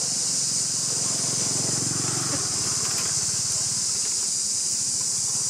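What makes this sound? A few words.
insects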